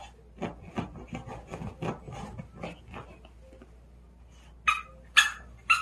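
Small toy poodle pawing and nosing at a quilted blanket with soft scratching and rustling. Then come three short, high yips about four and a half, five and five and a half seconds in.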